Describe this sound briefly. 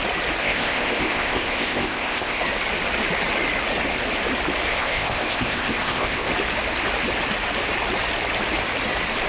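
Steady rain falling on the open water of a flooded lake, a dense, even patter of drops.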